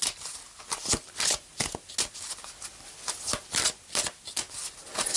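A deck of oracle cards being shuffled by hand, split between two hands: a run of short, irregularly spaced card slaps and flicks.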